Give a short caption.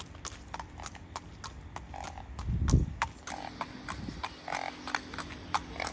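A Thoroughbred horse's hooves clip-clopping on asphalt at a steady walk, an even run of sharp strikes.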